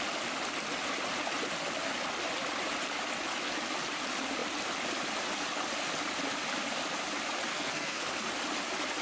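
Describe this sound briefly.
A shallow rocky creek running over stones and small cascades: a steady, even rush of water.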